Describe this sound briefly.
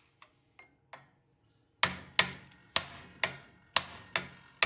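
Hammer blows on a screwdriver set against the lugs of a Briggs & Stratton starter clutch, driving the clutch tight onto the crankshaft.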